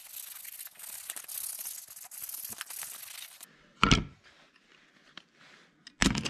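Scratchy, irregular rubbing on the edge of a wooden racket blade by hand, as in hand-sanding it smooth. It stops a little under three and a half seconds in, followed by two short heavy knocks about two seconds apart.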